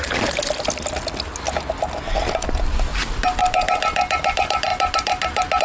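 A knife blade cutting round the lid of a tin can of sweet corn, scraping and levering against the thin metal with a ringing, metallic sound. The strokes come unevenly at first, then speed up about three and a half seconds in to a quick, regular sawing of about eight strokes a second.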